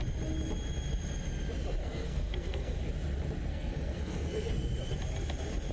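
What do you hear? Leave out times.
Steady running noise heard from inside a moving pair of ex-JNR KiHa 30 and KiHa 37 diesel railcars: a low diesel rumble mixed with the rolling noise of the wheels on the rails.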